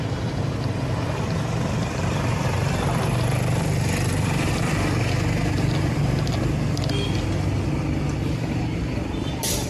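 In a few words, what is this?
toy tractor motor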